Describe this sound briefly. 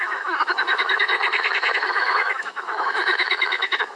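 A chorus of European green frogs (water frogs) croaking: rapid rattling calls, some of them cackling like laughter.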